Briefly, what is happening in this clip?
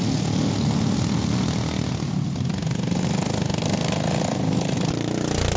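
Racing ride-on lawnmowers' small engines buzzing at high revs as several mowers race around a dirt track.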